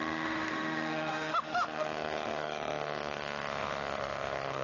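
Mazda RX-8's two-rotor rotary engine idling steadily through an exhaust with the catalytic converters cut out from the header back. A brief knock just under one and a half seconds in.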